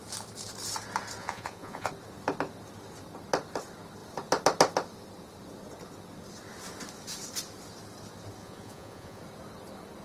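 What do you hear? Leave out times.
A teaspoon scooping thymol crystals out of a small jar and tipping them into paper tea-bag sachets: quick clicks and scrapes of the spoon against the jar.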